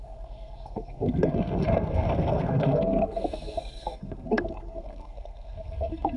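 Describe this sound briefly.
Diver breathing underwater through a regulator.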